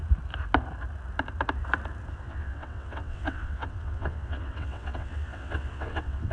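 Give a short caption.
Hand screwdriver driving small screws through a plastic handle into a wet/dry vacuum's top.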